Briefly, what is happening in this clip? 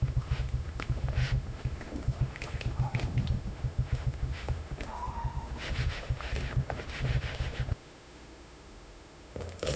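Silicone whisk beating thick batter in a glass bowl.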